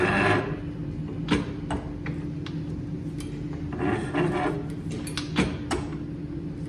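Hand-lever press being worked to press a ball bearing onto a gearbox shaft through a tube on the inner race. Scattered sharp clicks and a few short scraping rubs come from the press and the bearing, over a steady low hum.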